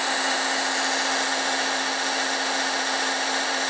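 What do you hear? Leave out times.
Radio-controlled scale Doosan hydraulic excavator working: a steady, loud electric whine of its pump and motors.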